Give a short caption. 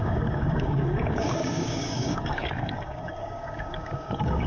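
Scuba diver breathing underwater through an Atomic regulator.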